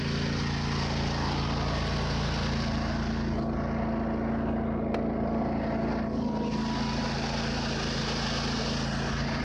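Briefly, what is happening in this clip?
A small engine running steadily and loud, close to the microphone.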